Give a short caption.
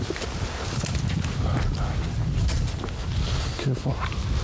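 Footsteps of people walking through dry weeds and brush, with scattered short rustles and snaps.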